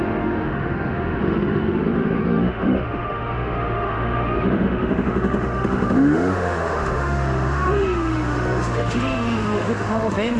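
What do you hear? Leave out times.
Yamaha YZ250 two-stroke dirt bike engine running under way, its revs rising and falling with the throttle.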